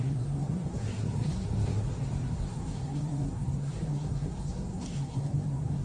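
Water running from a wall tap at a mosque ablution station and splashing onto a stainless-steel drain grating as someone washes for prayer (wudu), with irregular splashes over a steady low hum.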